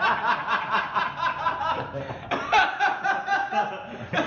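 Two men laughing: a long run of quick, repeated laughs, then two short bursts of laughter, one midway and one near the end.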